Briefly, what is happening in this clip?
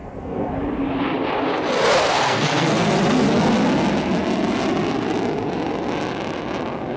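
Military fighter jet making a low pass.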